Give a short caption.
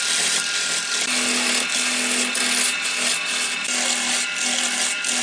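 A wood lathe running while a gouge cuts into a spinning bark-covered log blank: a steady motor hum under continuous scraping.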